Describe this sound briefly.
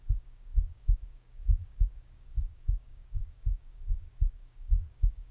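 A person's heartbeat.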